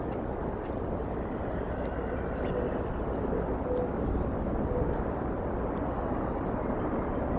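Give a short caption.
Steady outdoor background rumble and hiss picked up by a nest-cam microphone, with only faint, brief sounds above it.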